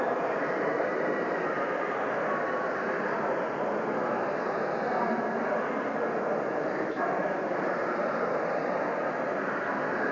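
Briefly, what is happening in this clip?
Steady babble of many people talking at once in a large hall, with no single voice standing out.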